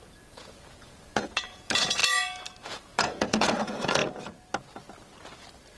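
Hard objects knocked and clinked together: a few knocks, then a loud ringing clink about two seconds in, followed by a second burst of clattering.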